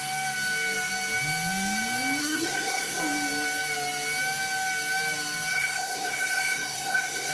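Pneumatic random-orbital palm sander running on a painted truck tailgate with a 2000-grit Super Buflex disc, giving a steady high whine. About one and a half seconds in, a lower tone rises for a second or so and then drops back.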